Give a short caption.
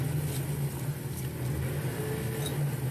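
Raw rice poured into a pot of boiling chicken stock, the grains falling into the bubbling liquid, over a steady low hum.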